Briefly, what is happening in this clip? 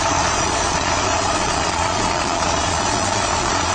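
A 50 W CO2 RF laser marking machine running, giving a steady mechanical hum from its fans and drives.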